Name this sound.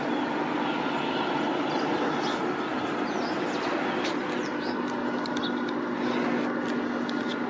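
ambient noise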